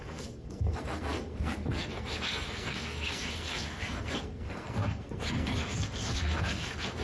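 Cloth wiping the fabric cover of a sofa base: faint, repeated scrubbing strokes, with a sharp knock right at the start and a couple of short high chirps near the end.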